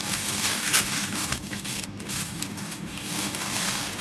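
Tissue paper rustling and crinkling as hands unfold and pull open a wrapped sheet, with a sharper crackle about a second in.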